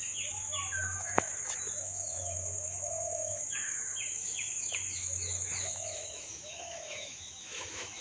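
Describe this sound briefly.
Tropical garden ambience: a steady high-pitched insect drone, with birds calling over it again and again in short low notes and quick runs of higher notes.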